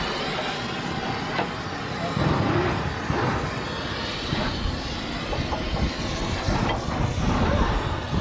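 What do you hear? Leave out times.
Gas cutting torch burning with a steady, loud hiss against a steel truck chassis frame, with a few faint metal knocks.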